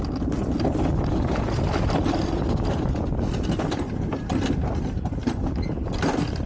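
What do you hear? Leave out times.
Mountain coaster cart running along its steel rail.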